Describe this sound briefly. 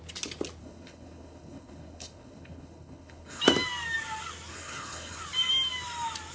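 Cat meowing.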